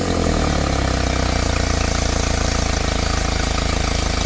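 Freshly serviced Mercury outboard motor starting, with a brief rise and fall in pitch, then idling steadily while it pumps its cooling water.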